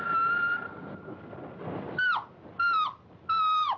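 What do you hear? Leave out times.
A dog whining.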